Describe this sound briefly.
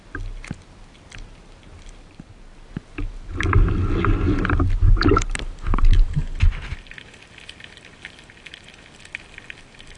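A freediver's dive from the surface heard underwater through a camera housing.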